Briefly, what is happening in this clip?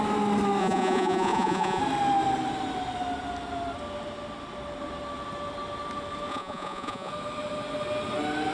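Electric multiple unit of the DB class 425/426 type running through a station, its traction motors whining in several tones over the rolling of the wheels.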